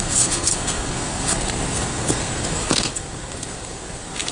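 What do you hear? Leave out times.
Foil wrapper of a Magic: The Gathering booster pack crinkling and tearing as it is opened by hand, in irregular short crackly bursts.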